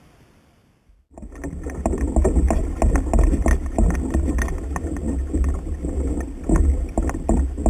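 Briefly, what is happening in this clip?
Irregular knocking and clicking with a low rumble from a kayak angler fighting a hooked fish: rod, reel and kayak hull being worked.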